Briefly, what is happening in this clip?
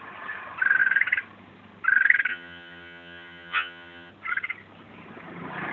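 Red-whiskered bulbul giving short bursts of agitated calls at irregular intervals.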